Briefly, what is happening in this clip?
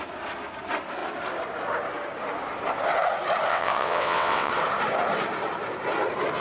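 Jet noise from Blue Angels F/A-18 Hornets, twin turbofan engines, passing in flight during an airshow display.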